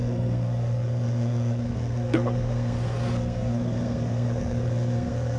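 Cessna 182's engine and propeller running steadily at full takeoff power during the climb-out just after liftoff on a short-field takeoff; a loud, even drone.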